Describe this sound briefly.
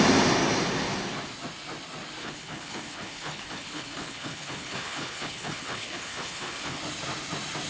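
A train of passenger carriages running past.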